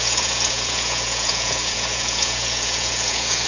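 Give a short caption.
Flour-dredged zucchini slices frying in a pan.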